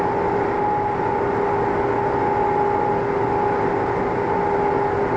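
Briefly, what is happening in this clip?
Steady machine hum with a constant whine, unchanging throughout.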